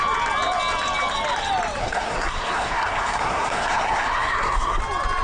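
Crowd of spectators and players shouting and calling out during a youth football play, many voices overlapping. One voice holds a long call near the end.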